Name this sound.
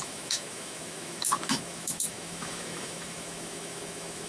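clicks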